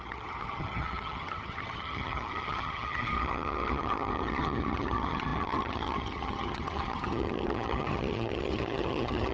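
Airbus A320 jet engines whining as the airliner lands and rolls out on a wet runway, the whine drifting down in pitch under a rising rush of noise.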